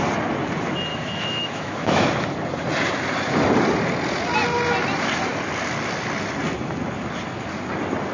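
Ground firework fountains burning, a steady hissing rush of spraying sparks, with a few sudden pops, the sharpest about two seconds in.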